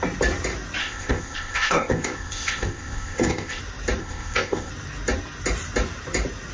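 Wooden spoon knocking lightly and irregularly against the side of a stainless steel pot while fusilli pasta is stirred, about two or three knocks a second.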